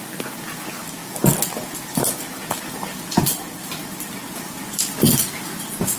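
A dog pawing and nosing at a laser dot on the carpet: several short, sudden thuds and snuffles at uneven intervals, the loudest about five seconds in.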